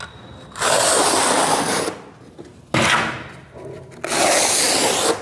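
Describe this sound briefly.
A small 4–5 mm notched trowel scraping through a layer of epoxy tile adhesive on the back of a marble slab in four long strokes, combing the adhesive into grooves and stripping off the excess.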